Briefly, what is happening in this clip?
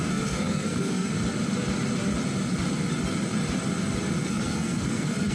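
Brazing torch flame burning steadily as it heats the copper charging line (process tube) to seal it off after the refrigerant charge.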